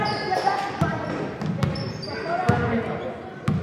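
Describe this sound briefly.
A basketball being dribbled and bouncing on a hardwood gym floor, a series of sharp knocks echoing around the large gym, with voices of players and spectators.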